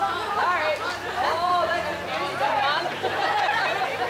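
A group of people chattering, several voices talking over one another with no clear words.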